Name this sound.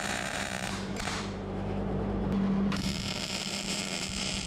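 MIG welder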